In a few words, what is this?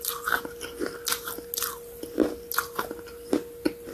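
clay eating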